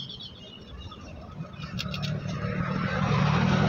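A few high bird chirps at the start, then a motor vehicle approaching, its noise growing steadily louder toward the end.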